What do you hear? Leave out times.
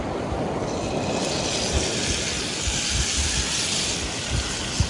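Oil and food sizzling in a frying pan over a campfire.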